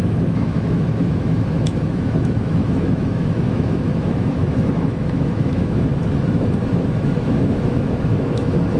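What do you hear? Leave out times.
Steady low rumble of a Shinkansen Hikari train running at speed, heard from inside the passenger cabin, with a few faint ticks.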